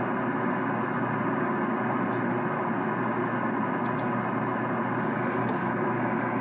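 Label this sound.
radio receiver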